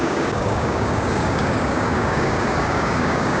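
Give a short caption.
Ocean surf breaking on the shore, a steady, even roar.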